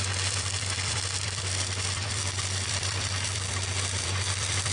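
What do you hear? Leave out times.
Stick-welding arc crackling and hissing steadily as a 5/32" E8010 rod burns.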